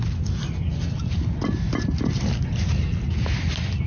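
Short squeaks and clicks of a cloth being worked inside the rubber slide-pin boots of a brake caliper bracket, a cluster about one and a half seconds in and one more near the end, over a low steady hum.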